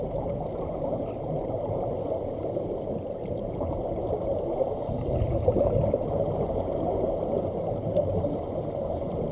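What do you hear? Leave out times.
Muffled underwater rumble and gurgling from scuba divers' regulators and the bubbles they exhale, recorded underwater.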